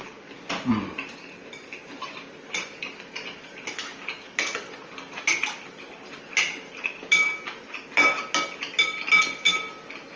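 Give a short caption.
Chopsticks and a soup spoon clicking and scraping against a ceramic ramen bowl, with short ringing clinks.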